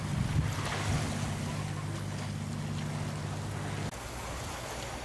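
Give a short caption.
Surf washing against rocks.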